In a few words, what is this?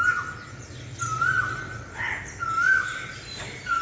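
bird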